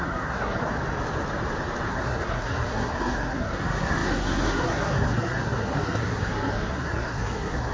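City street traffic noise at an intersection: a steady drone of passing cars and scooters, swelling slightly with a brief hiss about three and a half to four and a half seconds in.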